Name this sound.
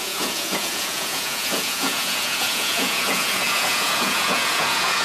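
steam train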